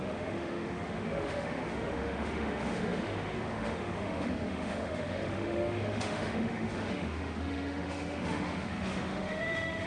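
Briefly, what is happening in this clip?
City bus running while underway, heard from inside the cabin: a steady engine and road rumble, with a drivetrain whine that climbs in pitch several times and drops back as the bus moves through its gears.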